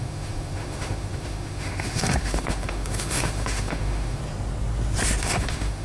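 Paper rustling and crinkling in two short spells, about two seconds in and again about five seconds in, as a sheet of instructions is handled.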